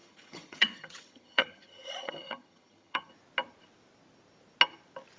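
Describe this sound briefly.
Hand work on a portable generator: a series of sharp metallic clicks and clinks of tools and parts being handled.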